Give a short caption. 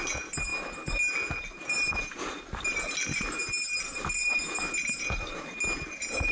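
A small hiker's bear bell jingling over and over as it swings with each stride, over footsteps on a dirt trail.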